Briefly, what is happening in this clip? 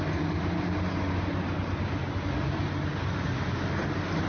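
Heavy wheel loader's diesel engine running steadily.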